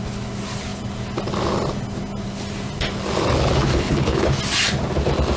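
Clothes being handled and rustled as a garment is put down and the next one picked up, with a sharp click about two and a half seconds in and louder rustling through the second half, over a faint steady hum.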